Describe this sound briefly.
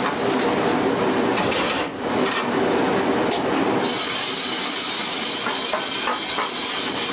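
Metal broiler grates being knocked, clattered and scrubbed with a stiff brush.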